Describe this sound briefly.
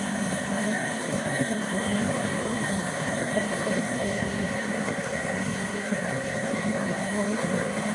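Bottled-gas torch burning steadily as it singes the bristles off a slaughtered pig's hide.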